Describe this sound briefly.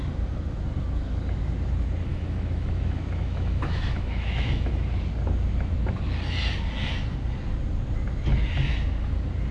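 Car engine running at low speed, a steady low rumble, as it reverses a boat trailer down a riverbank.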